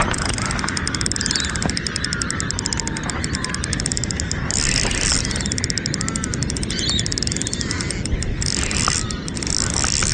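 Spinning reel being cranked on a steady retrieve, its gearing giving a rapid, even ticking, with a few bird calls behind it.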